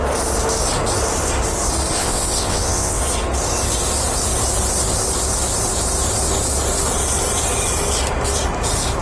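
Aerosol spray paint can hissing in long continuous sprays, then shorter on-off bursts near the end, over a steady low rumble.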